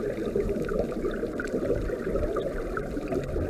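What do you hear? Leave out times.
Muffled underwater sound heard through a camera housing: a steady bubbling and rushing of water from scuba divers' exhaled air.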